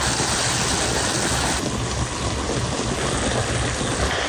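Cauliflower florets frying in a hot black pan, a steady hissing sizzle with a low rumble underneath.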